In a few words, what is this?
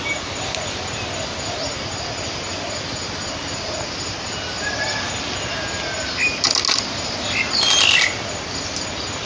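forest ambience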